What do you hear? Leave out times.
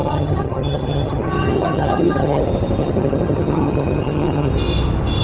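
Street noise: a steady low rumble of road traffic, with people talking and laughing close by.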